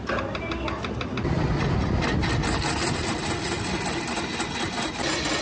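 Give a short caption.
Metal lathe running as a rotating cutter in the spindle machines the face of a cast donkey-pump body clamped on the carriage.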